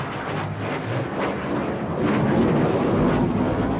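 HAL Tejas fighter's single GE F404 turbofan during a display pass: a loud, rushing jet noise that swells and gains rumble about halfway through.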